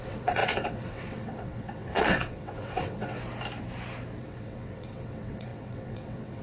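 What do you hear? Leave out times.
Plastic cover of a Lion 1004 household sewing machine being handled and fitted back on: a few light clicks and rattles.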